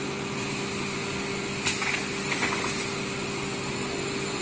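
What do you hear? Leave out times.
Cable tray mesh welding machine running.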